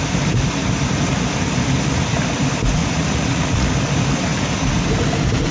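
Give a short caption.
Steady rushing of a shallow rocky stream and the water pouring over a small weir, with uneven low buffeting of wind on the microphone.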